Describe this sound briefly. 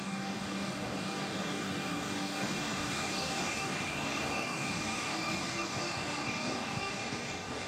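Regional passenger train passing close along a station track.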